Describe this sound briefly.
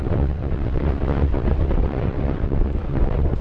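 Wind buffeting a GoPro's microphone as a mountain bike is ridden fast along a dirt trail, a loud gusting rush with the rumble of the tyres on the dirt beneath it.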